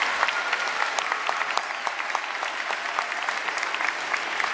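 Applause: many people clapping steadily at the close of a performance.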